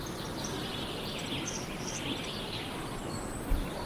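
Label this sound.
songbird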